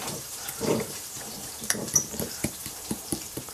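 Guacamole being mashed and stirred in a glass bowl: wet squishing with irregular clicks and taps of the utensil against the glass.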